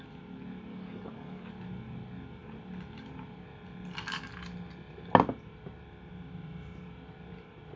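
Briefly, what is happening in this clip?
Drinking from a clear plastic cup.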